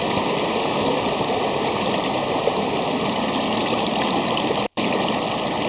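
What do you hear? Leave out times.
Rocky mountain stream rushing over and between boulders, a steady even rush of water.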